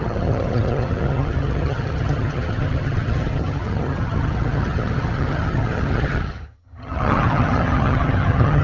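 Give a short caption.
Road traffic on a city street: passing cars make a steady low rumble.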